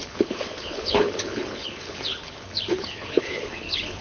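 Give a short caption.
A wooden spoon scrapes and churns a thick, grainy halwa mixture in a metal basin, with a few sharp knocks of the spoon against the basin. Small birds chirp repeatedly throughout, in short quick calls.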